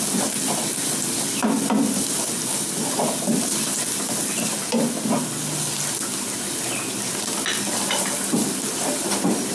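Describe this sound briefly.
Minced garlic sizzling in a little oil in a non-stick frying pan, stirred with a wooden spatula that scrapes and taps against the pan with frequent short clicks. The sizzle is a steady hiss that eases slightly as the garlic begins to turn golden.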